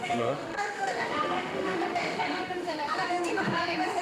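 Speech: several people talking at once, a woman's voice among them.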